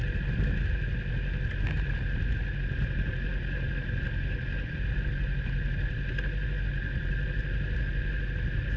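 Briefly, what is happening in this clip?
Kawasaki Ninja sport motorcycle's engine running steadily at low speed, a low rumble with a steady whine above it, heard from a camera mounted on the bike's fairing.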